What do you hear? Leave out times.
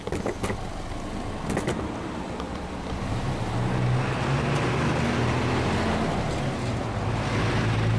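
Subaru Legacy 2.0R's EJ20 flat-four heard at the exhaust tips while being free-revved: the revs rise and are held, ease off.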